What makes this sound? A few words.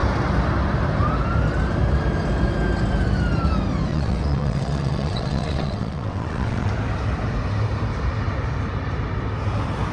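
tram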